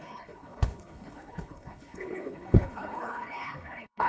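Children's voices calling and chattering, with two sharp thuds of kicks landing on a padded kick shield, one about a second in and another near three seconds.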